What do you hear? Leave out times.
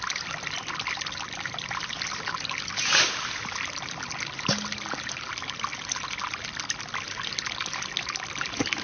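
Water trickling and splashing steadily from a fountain of stacked stoneware jars into a small pond.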